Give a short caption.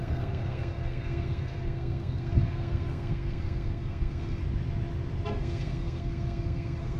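Union Pacific diesel freight locomotives running as the train approaches: a steady low rumble with a constant engine drone.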